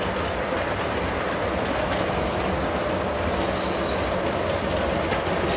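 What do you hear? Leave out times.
Lionel GG1 model train with freight cars running on layout track: a steady rolling clatter of wheels over the rails. It grows louder as the train comes close.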